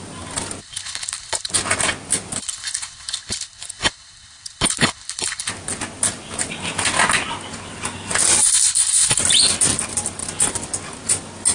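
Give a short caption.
A budgerigar moving about, with scattered light clicks and taps.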